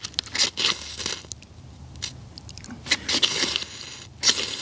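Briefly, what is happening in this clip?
Spine of a Victorinox Venture knife scraped down a small ferrocerium rod in several short, rasping strokes, throwing sparks into tinder.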